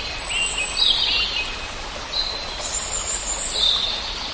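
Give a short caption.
Rainforest ambience: several birds calling on and off in short, high, mostly falling chirps over a steady, even background hiss.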